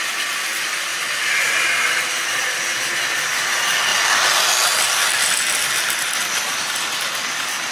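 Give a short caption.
Model railway goods train of open wagons running round the layout.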